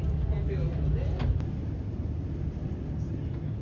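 Steady low rumble of a roughly 110-year-old Saltsjöbanan electric railcar running, heard from inside its wooden driver's cab. Two sharp clicks stand out in the first second and a half.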